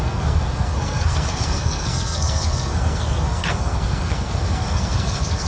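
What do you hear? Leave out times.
Outdoor ambience with a steady low rumble.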